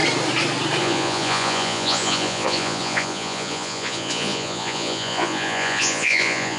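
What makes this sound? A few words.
hum and chirps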